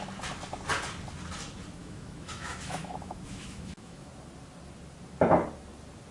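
Scissors snipping and rustling baking paper in a metal baking tray: a run of short crisp cuts and paper crackles. About five seconds in comes a single short, loud call.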